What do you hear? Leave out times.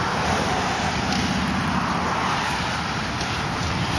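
A long line of motorcycles riding past, their engines running in a steady stream of sound that swells and eases in waves as groups of bikes go by.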